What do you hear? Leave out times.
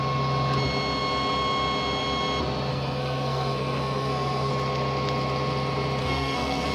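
40 W laser cutter cutting wood.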